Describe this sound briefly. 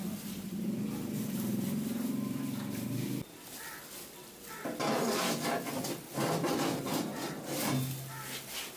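Kitchen handling noise: a steel pan and utensils rubbed and scraped on a metal stovetop, in irregular bursts.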